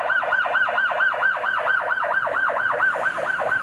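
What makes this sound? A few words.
siren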